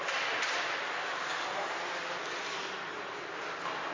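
Ice hockey game noise in a rink: a steady wash of skating and crowd sound with faint voices, and two sharp clacks about half a second in.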